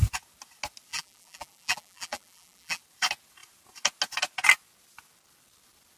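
Irregular light clicks and ticks of a small threaded metal part and its nut being handled and unscrewed by gloved hand from a clutch pedal bracket, with a dull thump just after the start. The clicks stop about three-quarters of the way through.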